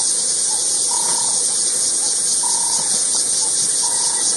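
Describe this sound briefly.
Steady, high-pitched insect chorus buzzing without a break.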